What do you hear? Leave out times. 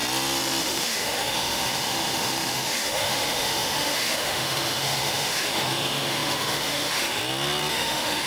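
Chainsaw running under load in a large log.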